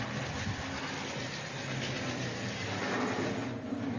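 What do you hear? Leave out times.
Model trains running on a layout: small locomotive motors and wheels rolling on the track.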